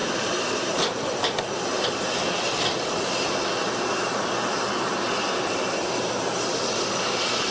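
Steady whine and rush of jet aircraft engines running on an airport apron, with a few brief sharp clicks between about a half and two and a half seconds in.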